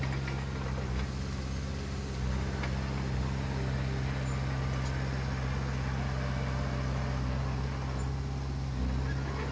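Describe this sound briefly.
Komatsu D20P bulldozer's diesel engine running steadily under work.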